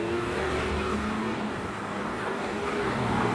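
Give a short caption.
Sports car engines, a Ferrari and a Porsche 911 among them, accelerating hard past on a street in a series of runs. Each time the engine note climbs in pitch as it pulls.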